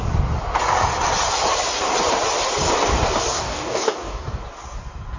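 Ichibata Electric Railway 2100-series electric train, the pink Shimanekko car, passing close by: wheels clattering over rail joints under a low rumble. It is loudest for about three seconds as the car goes past, then fades.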